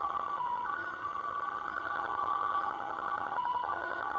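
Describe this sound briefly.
Japanese "slot machine" (XSL) multi-tone data signal on 4154 kHz, received in upper sideband on a Tecsun PL-600 portable shortwave radio. It is a continuous cluster of several warbling tones that shift and flicker without pause.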